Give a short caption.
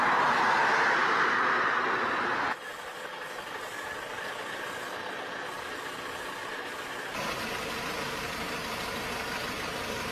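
Road traffic going by, cars and trucks passing in several rising and falling swells, broken by abrupt cuts where separate recordings are joined.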